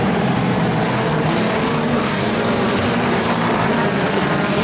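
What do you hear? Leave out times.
Several compact-class dirt-track race cars, small four-cylinder sedans, running at speed around the oval. Their engines overlap in rising and falling revs as the cars accelerate and lift through the turns.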